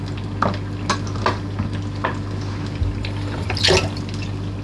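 A few light knocks and taps on a wooden cutting board as garlic cloves are smashed, with a louder knock about four seconds in, over a steady low hum.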